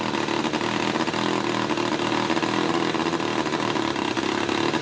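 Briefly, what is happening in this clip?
O.S. Wankel 49-PI model rotary glow engine running with its propeller turning: a steady, even note for most of the time.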